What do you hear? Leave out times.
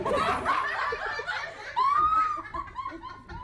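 A person laughing hard in rapid repeated bursts.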